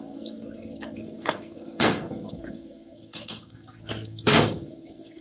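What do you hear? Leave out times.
Handling noise on a portable generator's plastic housing: several short knocks and clicks as the side panel is gripped and moved.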